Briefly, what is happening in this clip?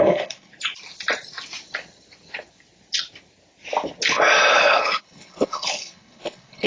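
Close-up eating sounds.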